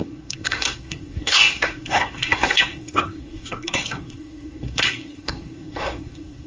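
Horizontal window blinds being opened: the slats clatter and click in a string of irregular rattles, with sharp louder clacks at about one and a half, two and a half and four and a half seconds in.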